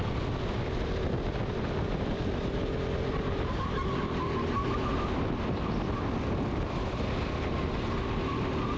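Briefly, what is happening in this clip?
Go-kart running at race pace around the track, its motor note wavering up and down a little through the corners, with wind buffeting the onboard microphone.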